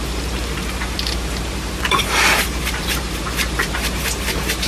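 Light clicks and taps of wooden chopsticks and a wooden spatula against a bowl on a countertop, with a brief rustle about two seconds in and a sharper tap near the end, over a low steady hum.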